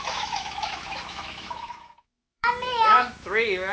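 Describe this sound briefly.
Water running from a bathtub tap into the tub, with a small child's voice over it.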